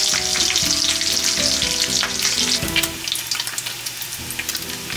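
Bacon sizzling in a cast iron skillet, a dense crackle of frying fat with frequent sharp pops. The strips are nearly crisp.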